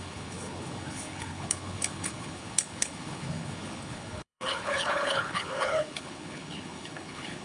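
A rooster crowing once for about a second and a half after the sound drops out briefly about halfway. Earlier come a few sharp clicks from a metal spoon knocking against a wire strainer over a clay mortar.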